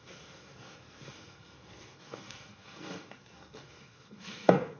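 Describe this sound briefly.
Wooden dresser drawer being handled: a few sharp wooden knocks and scrapes as it slides in its runners.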